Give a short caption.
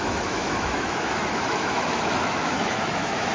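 River water running over rocks in a steady rushing wash.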